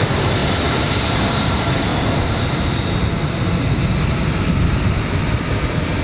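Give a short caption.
Boeing 737-800's CFM56-7B turbofans running at takeoff thrust as the jet rolls down the runway: a high whine over loud jet noise.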